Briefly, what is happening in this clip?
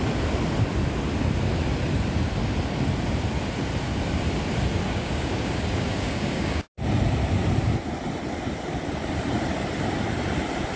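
Ocean surf from ex-Hurricane Franklin's swell breaking and washing up a sandy beach, a steady rushing noise with a low rumble, likely wind on the microphone.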